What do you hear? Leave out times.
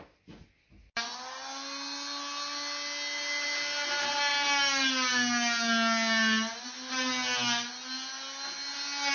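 Oscillating multi-tool with a plunge blade cutting into a wooden door jamb.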